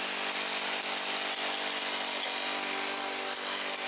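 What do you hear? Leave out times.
Small petrol lawn mower engine (Sabo) running steadily at constant speed as it drives the homemade remote-controlled mower.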